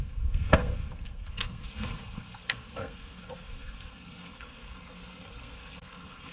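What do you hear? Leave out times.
Water trickling and dripping off a cast net as it is hauled in hand over hand.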